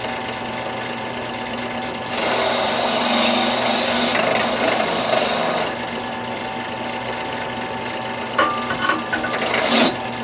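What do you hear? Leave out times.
Wire wheel spinning in a benchtop drill press, scrubbing the scale off a hardened, hand-forged steel hatchet head held in pliers. The rasping swells in several passes as the head is pressed to the wheel and drops back to the steady motor hum when it is lifted away, with a few short knocks.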